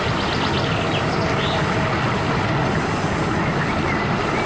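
Steady outdoor background noise: a constant low rumble and hiss, with a few faint, short high chirps in the first two seconds.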